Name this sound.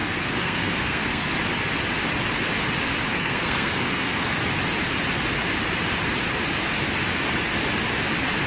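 labeling machine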